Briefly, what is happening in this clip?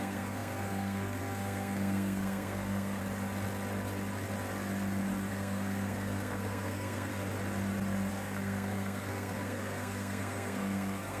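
Woodlandia LL-41.600 log lathe rounding a raw bark log into a dowel. Its electric milling motor runs steadily with a low hum while the cutter chips away the wood as the carriage travels along the log.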